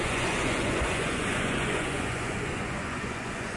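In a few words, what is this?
ocean waves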